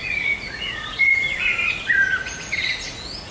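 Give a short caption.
Birdsong.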